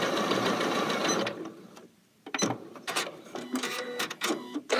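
Janome Skyline S7 computerized sewing machine stitching a blind hem, running steadily and stopping about one and a half seconds in. Then a string of short clicks and rustles.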